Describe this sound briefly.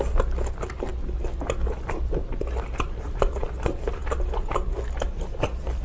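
Close-miked biting and chewing of linked Vienna sausages: a steady run of sharp bites and wet chewing sounds.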